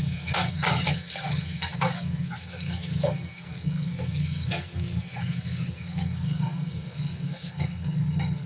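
Wooden spatula stirring and mashing thick pav bhaji in a pan, with irregular soft scrapes and taps against the pan over a steady low hum.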